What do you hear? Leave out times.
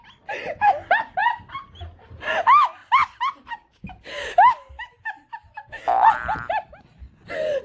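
Laughter.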